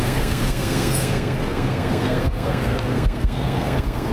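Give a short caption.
Shopping cart rolling along a hard store floor: a steady rumbling rattle with scattered small knocks.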